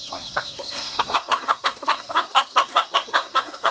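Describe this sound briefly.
Wild chickens clucking and squawking in fast runs of short calls while they are caught and handled.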